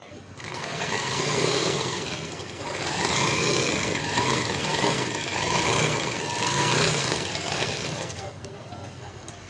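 A belt-driven sewing machine powered by a small Umbrella electric motor, running in stretches with its pitch rising and falling several times as it speeds up and slows down. It dies away about eight and a half seconds in.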